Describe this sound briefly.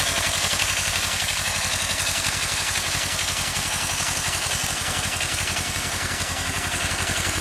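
Kawasaki Ninja 400's parallel-twin engine idling steadily through its stock exhaust.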